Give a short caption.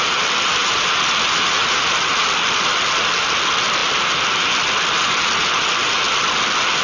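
A steady, even rushing noise that does not change, strongest in the upper-middle range and light in the bass.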